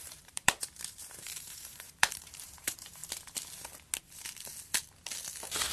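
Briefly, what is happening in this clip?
Dry floral foam coated in hardened paste being crushed and crumbled by hand: dense crunching and crackling.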